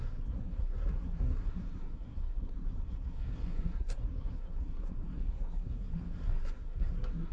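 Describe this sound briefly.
Car engine and road noise heard from inside the moving car, a steady low rumble with a whine that rises and falls several times as the car speeds up and slows down.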